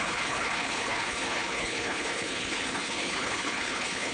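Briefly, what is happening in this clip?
Pre-war Electrolux Model 30 canister vacuum cleaner switched on.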